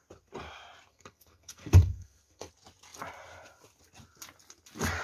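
Scuffs and knocks of someone stepping over loose rubble, with short breathy noises. One loud thump comes about one and a half seconds in.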